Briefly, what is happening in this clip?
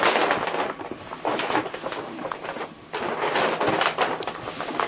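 Paper towel wet with denatured alcohol being rubbed back and forth over a sanded 3D-printed body panel, a rough wiping noise in uneven strokes that swell and fade.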